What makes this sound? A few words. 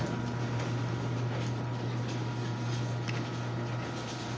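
garage door opener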